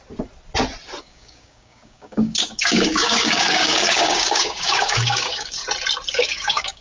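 About two gallons of water poured into a pot of grain mash: a few knocks from handling the container, then a steady splashing pour of about four seconds that tapers off near the end.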